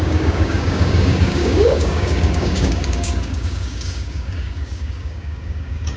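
GE B40-8 diesel locomotives approaching, their engines running with a steady low rumble; the last of a horn blast cuts off right at the start.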